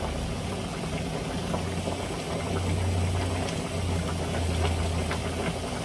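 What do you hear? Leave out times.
Beef stew bubbling in a wide pan on the stove.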